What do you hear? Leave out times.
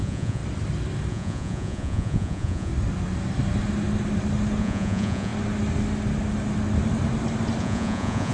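Kobelco SK210 hydraulic excavator working, with a steady diesel engine rumble.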